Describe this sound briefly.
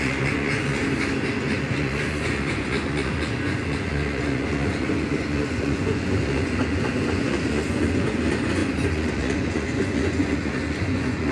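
Union Pacific double-stack intermodal train rolling past: a steady, loud running noise of steel wheels on rail as the loaded well cars go by.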